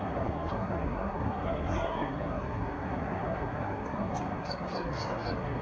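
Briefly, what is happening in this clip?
Steady hum of distant road traffic and wind, with small birds calling throughout in short high chirps and a few brief trills.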